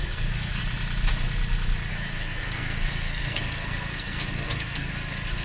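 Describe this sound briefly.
Compact tractor engine running steadily while driving a flail mower through brush and nettles, with scattered clicks and a few louder thumps.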